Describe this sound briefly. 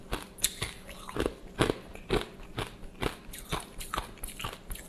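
Frozen matcha ice cubes being crunched and chewed between the teeth: a dense run of sharp crunches and cracks with no pause.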